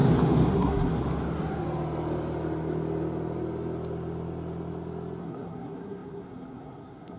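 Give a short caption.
Diesel container truck passing close by.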